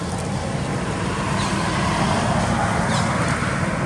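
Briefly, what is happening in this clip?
A motor vehicle passing by: a steady low rumble.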